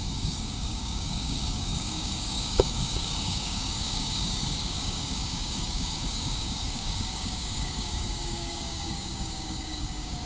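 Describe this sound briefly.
London Overground Class 378 electric train running past on an elevated line: a steady rumble of wheels on rails.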